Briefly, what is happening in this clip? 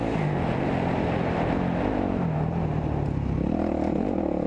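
Dirt bike engine revving up and down repeatedly while riding a trail, its pitch rising and falling with the throttle.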